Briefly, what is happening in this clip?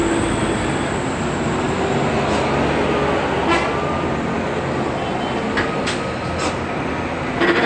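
Heavy trucks' diesel engines labouring around a steep hairpin bend, their pitch rising and falling as they take the turn.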